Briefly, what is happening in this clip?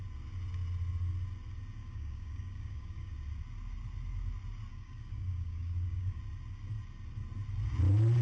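Car driving, heard from a camera mounted under the body beside the front wheel: low running and road noise.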